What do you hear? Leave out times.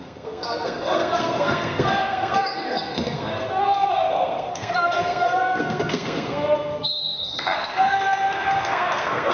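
Floorball game in an echoing sports hall: a steady patter of sharp clicks and knocks from sticks and the plastic ball, with players' shouts and calls throughout.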